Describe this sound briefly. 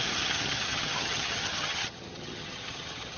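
Slices of meat sizzling loudly in a frying pan on a portable butane camp stove.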